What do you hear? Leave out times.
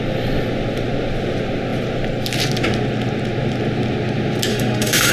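A spatula taps and scrapes a stainless steel mixing bowl.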